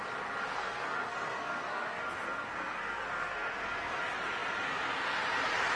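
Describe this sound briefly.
Passing vehicles.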